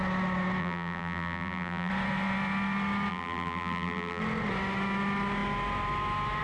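Superkart's two-stroke engine running hard under acceleration, heard from on board, its pitch climbing slowly, then dipping briefly about four and a half seconds in before climbing again.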